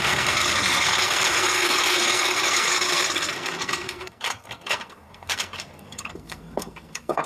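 Steel-wheeled trolley jack being rolled across a concrete driveway: a loud, continuous grinding rattle of its castors for about four seconds, then scattered knocks and clicks as the jack and wheel chocks are set down.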